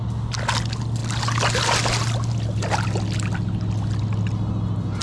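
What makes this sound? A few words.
water splash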